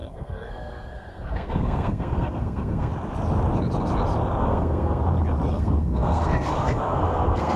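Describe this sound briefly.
Wind buffeting an action camera's microphone.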